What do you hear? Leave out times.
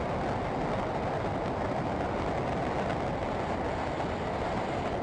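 Suzuki GT550J motorcycle, an air-cooled two-stroke triple, cruising at a steady road speed, picked up by a bike-mounted camera. Engine and wind blend into one loud, even rush.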